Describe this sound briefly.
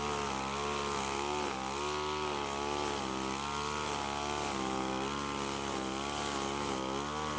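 Backpack two-stroke brush cutter running at high revs, its engine pitch dipping and rising again and again as the line or blade bites into the grass.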